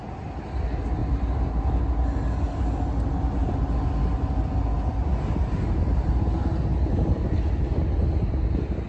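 Canadian Pacific double-stack intermodal freight train rolling past, with a mid-train diesel locomotive going by among the container cars: a steady, loud low rumble of engine and wheels on rail. A faint steady whine rides over the rumble in the first few seconds.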